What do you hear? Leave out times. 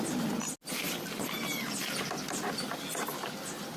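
Scattered small clicks and taps of hand tools and plastic parts as a scooter's body-panel screws and clips are worked loose.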